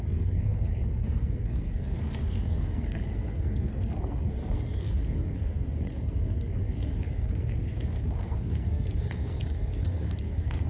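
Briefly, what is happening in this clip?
Meltwater dripping from an ice-covered metal cup rain chain as it thaws.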